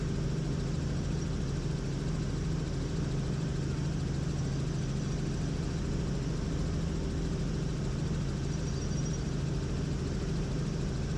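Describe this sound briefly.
Helicopter in flight: a steady, unbroken drone of rotor and engine.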